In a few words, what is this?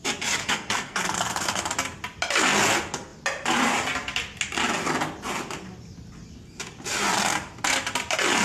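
packing tape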